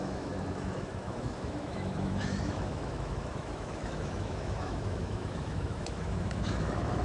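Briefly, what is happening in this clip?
Wind rumbling on the microphone of a camera riding on a moving bicycle, over road traffic noise.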